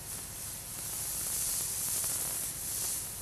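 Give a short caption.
Airbrush spraying paint in a tight line onto fabric: a steady, high-pitched hiss of air and paint from the nozzle that swells and eases a few times as the trigger is worked.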